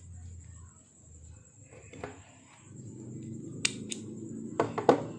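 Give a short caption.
Banana leaf crinkling as it is folded around fish paste.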